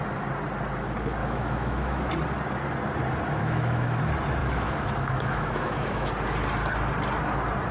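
Outdoor road-traffic noise: a steady hum with a low engine drone that swells for about a second, about three and a half seconds in, and a few light clicks near the end.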